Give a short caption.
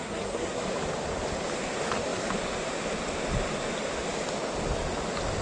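Steady rush of a mountain stream's flowing water.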